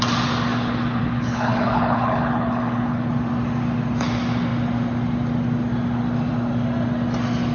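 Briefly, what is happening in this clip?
Badminton rackets striking a shuttlecock during rallies.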